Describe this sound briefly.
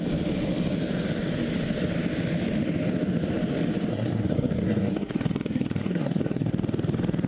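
Airbus H145 helicopter running on the ground, its twin turboshaft engines and rotors turning.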